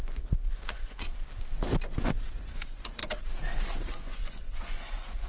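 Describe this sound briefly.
Irregular knocks and metallic rattles of a new emergency brake cable being handled and moved into place, over a steady low rumble.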